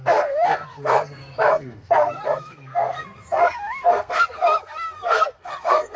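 Harnessed sled dogs barking and yipping in quick succession, two or three calls a second: the excited pre-start clamour of a team eager to run.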